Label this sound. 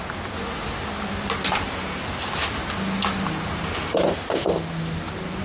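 plastic bottle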